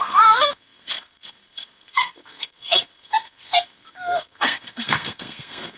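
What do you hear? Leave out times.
Cavachon dog giving a quiet string of short, high-pitched cries.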